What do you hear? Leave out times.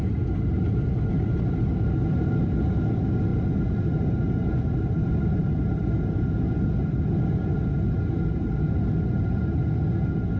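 Steady low rumble of a Boeing 777-300ER airliner with its GE90 engines running.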